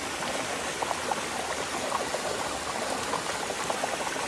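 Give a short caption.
The water of a mountain torrent, the Arcinasso, rushing and splashing over small cascades into rock pools.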